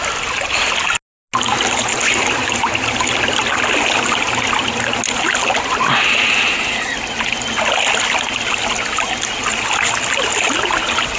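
River current rippling and washing in a steady low hiss of moving water, with scattered faint ticks and one sharper click about five seconds in. The sound cuts out completely for a moment about a second in.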